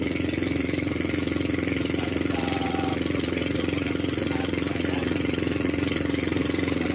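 Outrigger boat's (bangka) engine running steadily, a constant even drone with no change in speed.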